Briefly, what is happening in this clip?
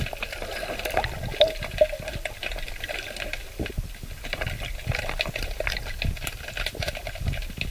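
Muffled underwater sound of a camera submerged in a river.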